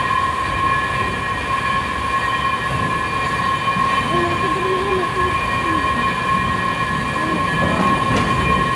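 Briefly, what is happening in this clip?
Riding in a cable-hauled funicular car: a steady high whine with the running noise of wheels on rails and the cable over its track rollers.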